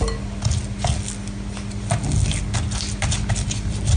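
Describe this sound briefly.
Spatula stirring and scraping a soft butter, sugar and egg-yolk mixture around a glass bowl: irregular wet scrapes and light knocks against the glass, over a faint steady hum.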